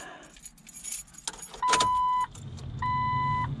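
Keys jangling on the Jeep Wrangler's ignition key as it is turned, then the dashboard warning chime beeping twice, evenly spaced, as the ignition comes on, with a low steady hum starting up.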